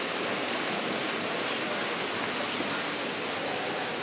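Steady rushing of river water flowing over rocks in a canyon, an even wash of noise with no break.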